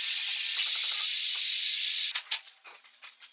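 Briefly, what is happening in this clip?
Palm trim router running and cutting into a hardwood block.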